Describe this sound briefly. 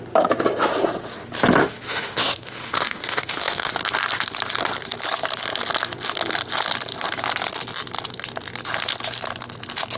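Cardboard trading-card box being handled and opened, with foil pack wrapping crinkling and tearing in irregular rustles and clicks as the cards are unwrapped.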